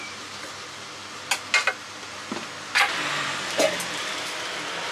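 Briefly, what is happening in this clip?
Metal scoop clinking against a stainless steel bowl and glass tray while fruit pieces are scooped up.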